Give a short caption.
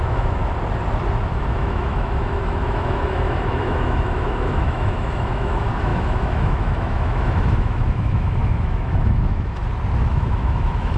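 Steady wind rushing over the microphone of a camera carried by a cyclist riding downhill at speed, heavy in the low end.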